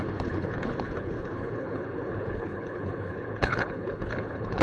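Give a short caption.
Bicycle riding on a city road, heard from a handlebar-mounted camera.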